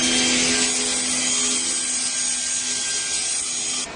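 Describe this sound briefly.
CNC 32TA sliding panel saw's circular blade cutting through a wood panel: a steady high whine over a dense sawing hiss.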